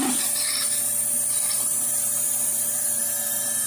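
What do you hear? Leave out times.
Milking machine under vacuum sucking rinse water through the claw and hose: a steady hissing suck over a low pump hum.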